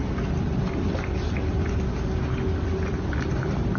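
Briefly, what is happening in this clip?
A cat eating wet food: faint chewing, with many small irregular clicks.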